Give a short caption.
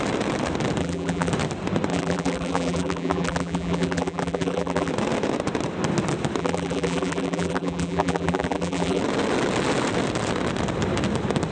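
A dense, unbroken barrage of aerial firework shells bursting, the bangs overlapping so closely that they blend into one continuous din.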